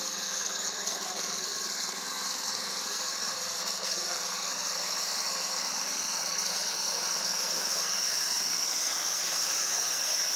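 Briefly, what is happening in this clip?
Riding lawn mower engine running steadily as the mower is driven slowly, with a steady high whine on top.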